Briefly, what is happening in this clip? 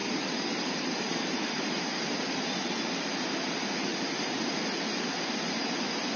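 Steady rushing of a flowing river.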